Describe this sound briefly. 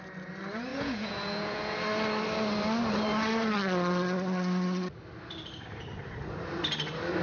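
Rally car engines at full throttle on a gravel stage, a series of separate passes cut together: each engine revs high and drops again through gear changes, with tyre noise on the loose gravel.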